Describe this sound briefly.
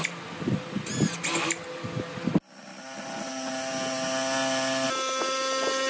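Handheld electric jigsaw cutting a curved outline in a wooden board.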